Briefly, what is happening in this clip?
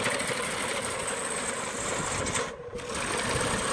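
Belt-driven wood lathe running while a turning tool cuts into a large spinning wooden blank, a steady motor hum under the rough, continuous noise of the tool shearing off chips.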